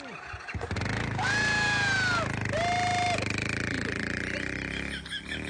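Small motorcycle engine revved up loudly about half a second in and pulling away, its sound easing off near the end as it rides off. Two long drawn-out shouts ring out over the engine, one about a second in and a shorter one about two and a half seconds in.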